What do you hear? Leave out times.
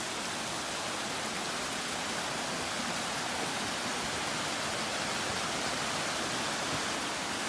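Rushing creek water, a steady even roar that grows gradually louder.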